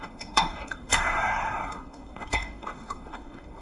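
Metal spoon clinking against a white ceramic bowl, with one short scrape about a second in and a few lighter clinks around it.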